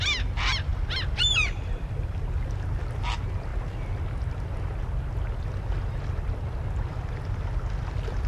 gulls and boats at Paljasaare, Tallinn
sunset by the seaside at Paljasaare Tallinn Estonia